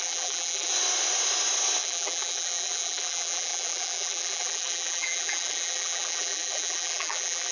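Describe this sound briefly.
Steady whirring of running factory machinery, with several sharp metallic clicks and knocks as metal frame pieces are fitted together by hand.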